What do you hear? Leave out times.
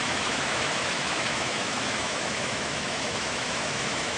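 Steady rushing of a small mountain creek tumbling in little waterfalls over mossy boulders.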